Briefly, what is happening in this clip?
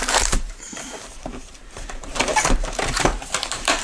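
Plastic wrapping torn and crinkled by hand as sealed football trading-card boxes are opened: irregular tearing rustles with a few sharp clicks.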